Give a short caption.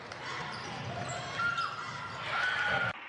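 Live sound of a high school basketball game in a gym: a ball bouncing on the hardwood court amid spectators' voices, echoing in the large hall. The sound changes abruptly several times where separate game clips are cut together.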